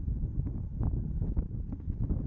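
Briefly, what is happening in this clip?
Wind buffeting the microphone while riding downhill: a loud, steady rumbling rush.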